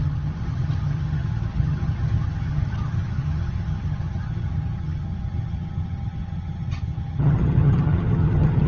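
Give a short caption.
Airliner cabin noise on a Boeing 787-9: a steady low hum with a few faint steady tones.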